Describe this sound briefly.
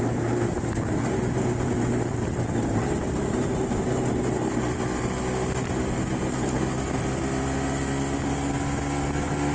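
Aprilia RS125's single-cylinder two-stroke engine running while the bike cruises, heard from the rider's seat.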